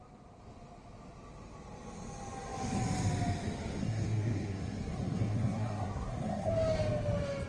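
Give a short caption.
Trenitalia regional electric train approaching and passing close by.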